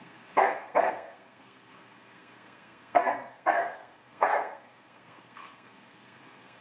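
Chow chow barking five times in two groups: two quick barks about half a second in, then three more a couple of seconds later.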